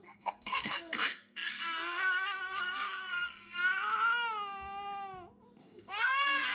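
Baby crying after having its pacifier taken: a few short sobs, then one long wail, a brief pause, and a second wail starting near the end.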